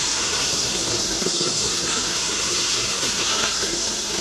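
Freshly lit wood fire for grilling, burning with a steady hiss and crackle that starts and stops abruptly.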